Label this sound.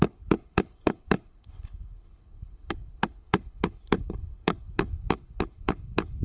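screwdriver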